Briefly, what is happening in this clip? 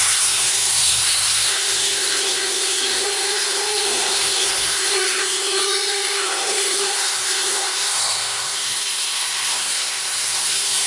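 Angle grinder cutting through the sheet-metal roof pillar of a truck cab.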